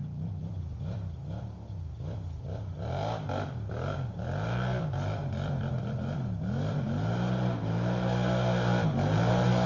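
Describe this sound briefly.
2009 Can-Am 800 ATV's V-twin engine with a Looney Tuned aftermarket exhaust, revving up and down repeatedly and growing louder as the quad approaches up a sand trail.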